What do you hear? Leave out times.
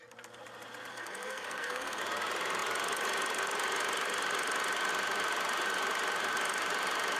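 Old film projector running.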